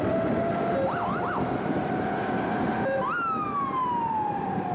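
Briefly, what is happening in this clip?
Electric tram accelerating away from a stop, heard from inside the car.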